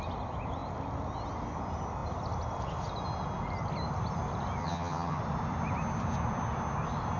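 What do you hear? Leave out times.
Distant electric motor and propeller of a Durafly EFXtra RC plane in flight: a thin, high whine that rises slightly.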